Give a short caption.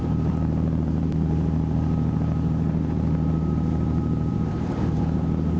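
Fishing charter boat's engine running steadily under way: a constant low drone with a faint steady higher whine, mixed with the rush of the wake.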